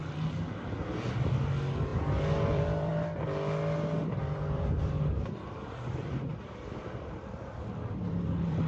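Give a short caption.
Pickup truck doing a burnout, its engine revving up and falling back again and again over the screech of spinning tyres.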